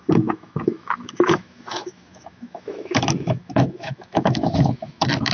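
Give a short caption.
Hands handling a plastic Mattel WWE action figure on a toy wrestling ring.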